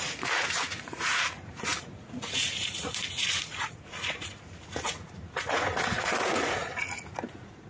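Irregular rustling and scuffling in a wire puppy cage: a string of short scratchy noises, fairly quiet, busiest about five and a half seconds in.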